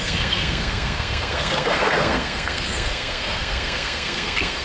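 Canoe paddling on a river: a paddle stroke swishes through the water about two seconds in, over a steady low rumble of water and wind. A few faint bird chirps come near the start.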